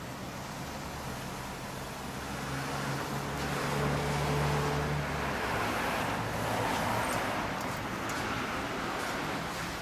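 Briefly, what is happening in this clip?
Road traffic: a motor vehicle passing.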